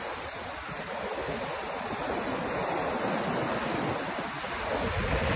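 Ocean surf breaking and washing up the shore, with wind buffeting the microphone. The low rumble dips about half a second in and swells again near the end as a wave comes in.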